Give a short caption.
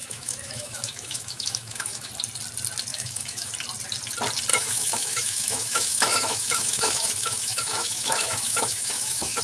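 Sliced onions sizzling in hot oil in an aluminium pot, with a spatula scraping and stirring through them.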